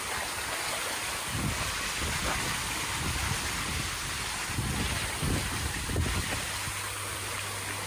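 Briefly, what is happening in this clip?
Artificial waterfall pouring into a shallow pool: a steady rush of falling water splashing down.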